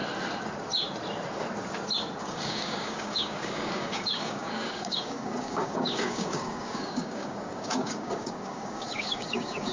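A bird chirping: short high calls repeated about once a second, with a quicker run of small chirps near the end. A few sharp clicks or knocks come through midway.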